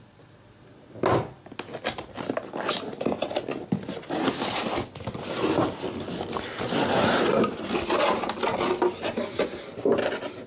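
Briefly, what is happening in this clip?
A knife blade slitting the seal sticker on a cardboard box, heard as scattered small clicks and scrapes.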